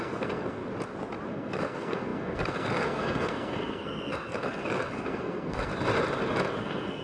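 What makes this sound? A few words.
firecrackers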